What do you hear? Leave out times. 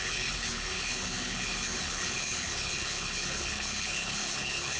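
Angle grinder disc grinding against the rusty steel head of a cross peen hammer held in a vise, a steady abrasive grinding of metal.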